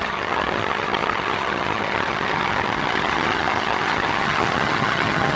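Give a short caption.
Steady rush of running water.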